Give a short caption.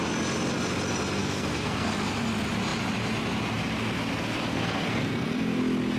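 Airbus A320-214 airliner's jet engines as it lands and passes close by.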